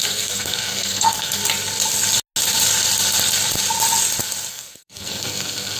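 A tadka of cumin, ajwain and mustard seeds, dry red chilli, bay leaf and hing sizzling in hot butter and oil in a kadhai, with many small crackling pops, while a ladle stirs it. The sound cuts out briefly just under two and a half seconds in, and again about five seconds in.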